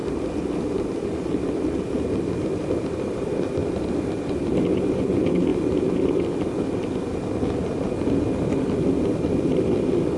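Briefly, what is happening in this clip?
A model railway diesel multiple unit running along the layout track, heard from on board.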